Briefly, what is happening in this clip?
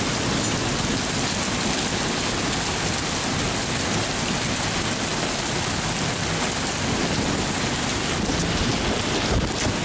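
Heavy thunderstorm rain pouring down steadily, an even, dense hiss.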